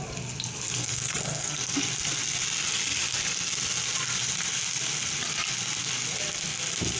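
Chopped onions sizzling in hot mustard oil in a karahi. The steady hiss, with scattered crackles, swells about half a second in as the onions hit the oil.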